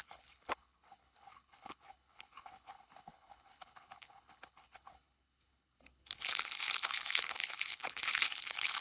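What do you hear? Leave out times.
Thin clear plastic wrapper crinkling and tearing as it is peeled off bead-filled squishy toys.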